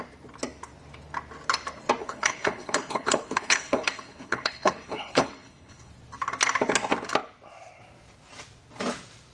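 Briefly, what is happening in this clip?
Water pump on a Toyota Corolla AE82 being wiggled and worked by hand against the engine block: many light metallic clinks and knocks.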